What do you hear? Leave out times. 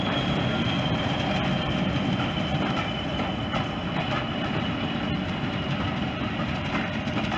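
BR Class 40 diesel-electric locomotive running slowly past with its engine working.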